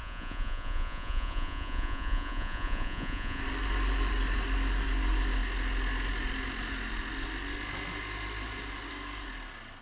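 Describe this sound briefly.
Dirt bike engine riding and revving, rising and falling in pitch.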